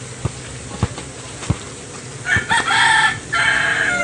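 A rooster crows, starting about two and a half seconds in: one long call in two parts, the loudest sound here. Before it, a basketball is dribbled on a dirt court, about four thuds roughly half a second apart.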